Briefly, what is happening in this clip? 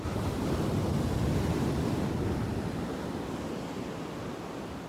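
Ocean surf washing onto a sandy beach.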